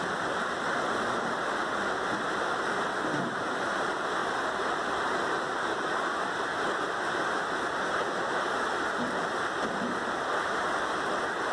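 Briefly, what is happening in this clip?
Floodwater rushing along a street in heavy rain: a loud, steady hiss of water.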